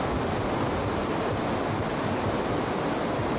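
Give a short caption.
Water rushing steadily over a dam, a loud, even roar of falling water with no breaks.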